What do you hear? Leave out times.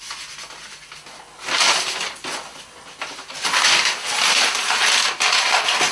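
Paper pages being torn one after another off a tear-off wall calendar.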